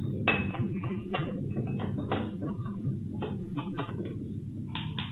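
Metal spoon clinking against a small bowl and a drinking glass as grapes are scooped and tipped into the glass: a series of light, irregular clicks and taps.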